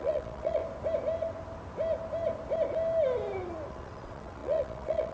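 An owl hooting: a quick run of short hoots on one pitch, ending in a longer hoot that slides down. A second run starts near the end.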